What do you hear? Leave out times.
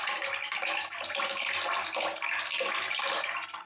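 Water running and splashing steadily into a basin of water.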